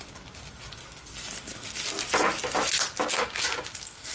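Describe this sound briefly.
Nylon mesh travel pouch rustling and scratching as fingers scrunch and handle it close by, in irregular bursts with a few louder scrapes.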